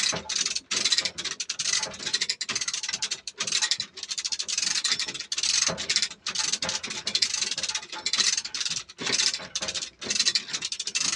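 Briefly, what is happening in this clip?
Two lever chain hoists being ratcheted by hand: rapid, irregular ratchet-pawl clicking and chain rattle throughout as they pull a heavy alternator along steel rails.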